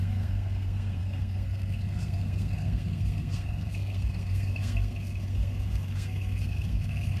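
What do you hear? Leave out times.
Chevrolet Impala lowrider's engine running at a slow roll, a loud, steady low rumble as the car creeps past.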